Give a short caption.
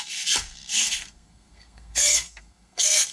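Small hobby servos whirring in short bursts as they drive an action figure's arms and head.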